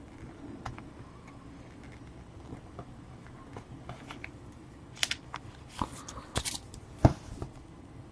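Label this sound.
trading cards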